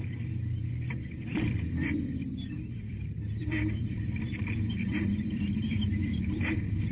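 Ultra4 rock-racing car's engine running under load as the car drives over desert rock, heard from inside the car, with sharp knocks and rattles from the chassis and suspension. The loudest knock comes about one and a half seconds in, with others about three and a half and six and a half seconds in.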